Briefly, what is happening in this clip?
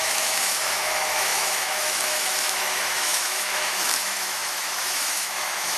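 EGO Power+ cordless brush cutter running steadily as its trimmer head cuts through tall grass, a constant hiss with a faint motor whine. Road traffic runs underneath.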